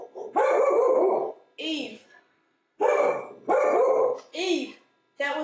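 A pet dog barking repeatedly in loud separate barks, about seven of them, one drawn out for about a second.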